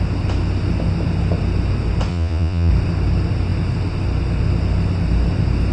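Steady low electrical hum and hiss of room tone, with a couple of faint light clicks about half a second and two seconds in.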